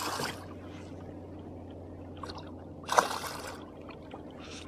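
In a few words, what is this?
fish splash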